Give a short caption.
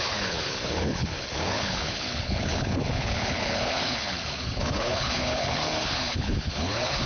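Handheld two-stroke petrol hedge trimmer running while cutting a hedge. The engine revs up and falls back repeatedly as the throttle is squeezed and released.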